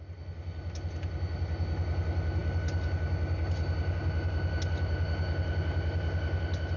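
Diesel locomotive engine running with a steady, fast-pulsing low throb and a faint steady whine above it, with a few sharp ticks.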